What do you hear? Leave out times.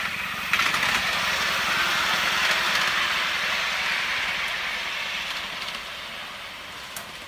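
5-inch gauge live-steam locomotive, a model of a Highland Railway Loch Class, running past with its steam hissing.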